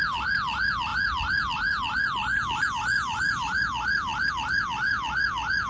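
Police siren in a fast yelp, its pitch sweeping up and dropping back about four times a second, over a low rumble.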